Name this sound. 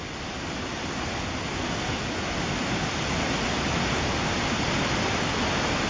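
waterfall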